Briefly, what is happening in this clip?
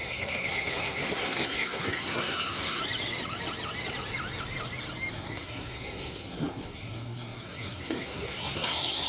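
Traxxas Bigfoot 4x4 RC monster truck's electric motor and gears whining as it drives, the pitch rising and falling with each burst of speed, in several waves.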